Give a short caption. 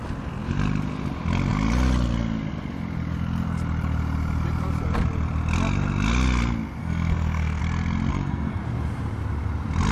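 BMW M2 (F87) with an Akrapovic exhaust, its turbocharged straight-six idling and revved in short blips that rise and fall in pitch.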